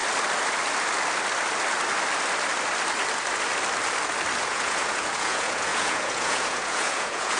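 Large audience applauding in a steady, dense ovation. Near the end, a faint regular beat shows through the clapping.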